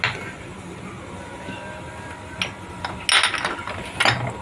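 Steel spoon clinking against kitchen containers while salt is spooned into a steel grinder jar: a single click just after the start, a quick cluster of clinks about three seconds in, and one more clink near the end.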